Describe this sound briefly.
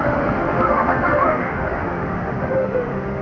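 Steady motor-vehicle running noise, a low hum.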